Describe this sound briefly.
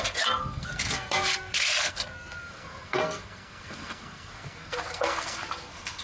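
Knocks and clinks of metal dishes, a few of them ringing briefly like a struck metal bowl.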